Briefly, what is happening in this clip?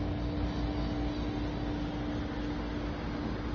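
Heat pump outdoor unit in defrost mode, its fan stopped while the compressor keeps running: a steady hum with one constant tone over a noisy rush.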